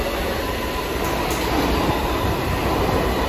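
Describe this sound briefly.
Steady city din.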